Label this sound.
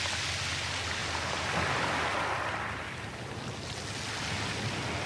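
ocean waves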